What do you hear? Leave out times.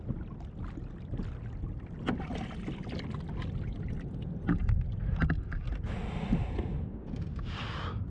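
Kayak moving through shallow water, with water swishing along the hull and several sharp knocks on the hull, over a steady low rumble.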